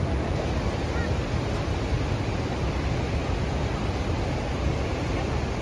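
Athirapally Falls on the Chalakudy River in high monsoon flow: a steady rush of falling water, heavy in the low end.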